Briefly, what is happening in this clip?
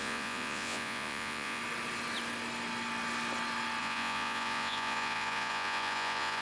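A steady machine hum with several even tones over a constant hiss, unchanging throughout.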